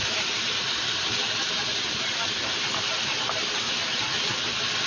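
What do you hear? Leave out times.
Vegetables sizzling in an iron wok over a wood fire: a steady hiss, with a few faint clicks.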